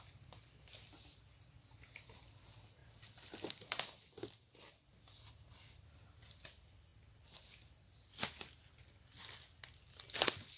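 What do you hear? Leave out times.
Steady high-pitched drone of tropical forest insects, with a handful of sharp clicks and knocks from hammock and backpack gear being handled.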